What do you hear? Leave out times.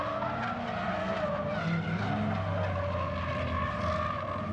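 Drift cars' engines revving up and falling back again and again while their tyres squeal and skid as the cars slide sideways through the course.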